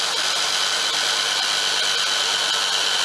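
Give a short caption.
Jigsaw fitted with a scroll blade starting up and cutting steadily through half-inch MDF along the curves of a letter.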